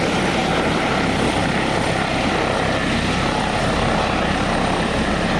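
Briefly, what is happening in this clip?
Airbus H145 D3 helicopter, with its twin turbine engines and five-bladed main rotor, running at takeoff power as it lifts off and flies low.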